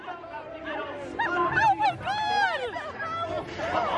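Overlapping voices talking and calling out: a live pirate actor and boat riders talking over one another with lively up-and-down pitch.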